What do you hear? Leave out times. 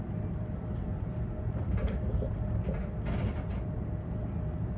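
JR West 321 series electric train running along the line: a steady low rumble with a faint constant hum, and a few sharp clicks.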